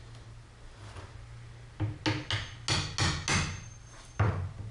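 A small hammer tapping a wooden tenon down into a deep mortise cut through the arch into the cross support: six quick sharp taps starting about one and a half seconds in, then one more tap about a second later.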